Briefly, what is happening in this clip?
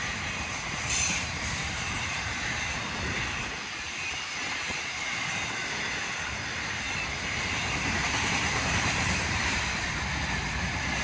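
Freight train cars rolling past: a steady rumble of steel wheels on the rail with a higher hiss of wheel noise, and a couple of sharp clicks.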